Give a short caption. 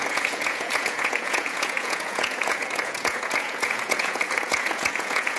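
Hall audience applauding steadily: a dense, continuous patter of many hands clapping.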